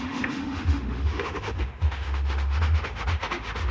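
Shoe brush scrubbed briskly back and forth over a shoe to polish it: a fast run of short, bristly rubbing strokes over a low rumble.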